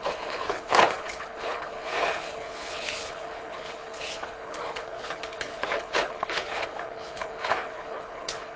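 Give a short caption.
Chimney inspection camera and its cable being lowered down a heating flue, rubbing and scraping against the flue walls in irregular scrapes with occasional sharp knocks, over a steady hum.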